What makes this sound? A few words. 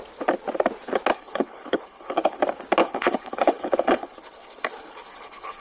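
clicks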